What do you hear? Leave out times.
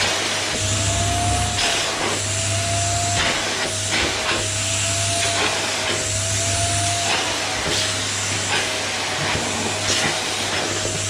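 Vacuum cleaner running steadily, its motor whine wavering slightly in pitch, with scattered short knocks and bumps throughout.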